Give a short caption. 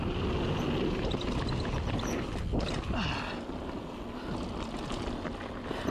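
Mountain bike riding fast down a dirt trail: a steady rumble of tyres and wind on the microphone, with many short clicks and rattles from the bike over the bumps.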